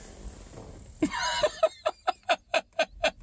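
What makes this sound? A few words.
laughter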